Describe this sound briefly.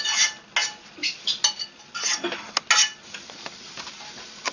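A metal spoon scraping and clinking against a metal pan as boiled mushrooms are spooned into a glass dish.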